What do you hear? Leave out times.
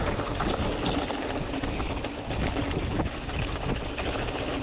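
Wind rushing over the microphone and knobby tyres rolling over a dirt trail on a GT Avalanche hardtail mountain bike, with scattered clicks and rattles from the bike.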